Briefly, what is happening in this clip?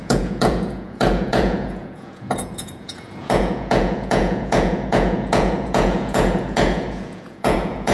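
Hand hammer knocking a small fastener into a concrete wall.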